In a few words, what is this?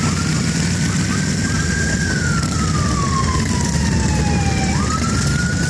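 siren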